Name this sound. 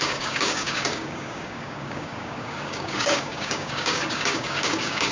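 spatula on pan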